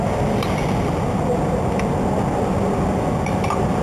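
Light metal clinks of a blade wrench on the arbor nut of a DeWalt circular saw as the nut is tightened during a blade change, with the spindle-lock button held. About five short, scattered clicks over a steady background hum.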